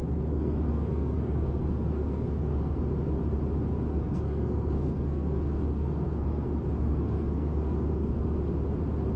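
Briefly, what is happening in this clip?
Steady cabin drone inside a CRJ-550 regional jet in flight: its rear-mounted turbofan engines and the airflow over the fuselage, heard as an even, deep rumble that does not change in level.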